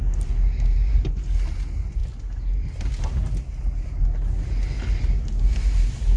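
Gusty dust-storm wind buffeting the microphone: a low, uneven rumble that swells and dips.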